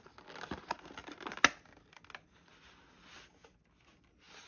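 Cardboard webcam box being opened and its inner tray slid out: rustling and scraping with sharp clicks, the loudest about one and a half seconds in, another near the end.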